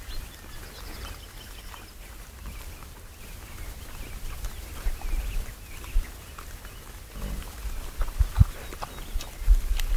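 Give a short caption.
Wild boars and their piglets grunting while they feed.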